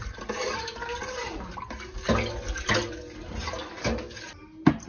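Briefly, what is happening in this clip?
Turkey brine poured from a stainless steel stockpot into a plastic bucket over a raw turkey.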